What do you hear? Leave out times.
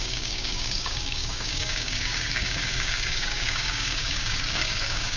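Chicken lollipops frying in hot oil: a steady sizzle.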